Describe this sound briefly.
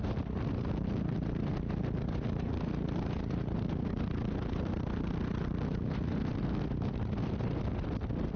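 Exhaust of a Yamaha XT660X's single-cylinder four-stroke engine running at a steady pace under way, picked up close to the exhaust, with wind rushing over the microphone.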